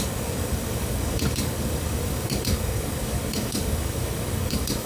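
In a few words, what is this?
computer mouse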